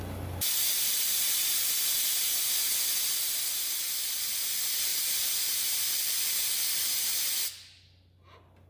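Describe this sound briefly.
Compressed-air venturi coolant vacuum tester hissing steadily as it pulls a vacuum on the cooling system for a leak check.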